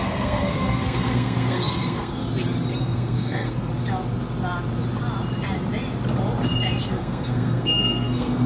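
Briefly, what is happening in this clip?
A Sydney Trains double-deck electric train arriving and braking to a stop, its motor whine falling in pitch as it slows.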